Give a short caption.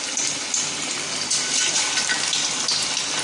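Chicken necks deep-frying in hot oil.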